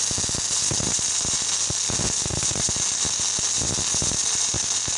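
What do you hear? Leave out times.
MIG/MAG welding arc from a Migomat 3000T welder, crackling and spitting steadily as a bead is run along a steel seam.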